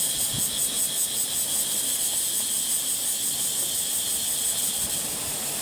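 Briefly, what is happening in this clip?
Sea waves washing in over and around shoreline boulders in a steady, gently swelling wash. Over it runs a continuous high-pitched trilling chorus of insects.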